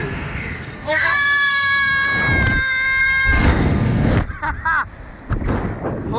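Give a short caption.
A young girl screaming on a slingshot thrill ride.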